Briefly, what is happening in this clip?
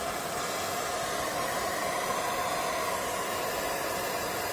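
TIG welding arc burning steadily: an even, continuous hiss.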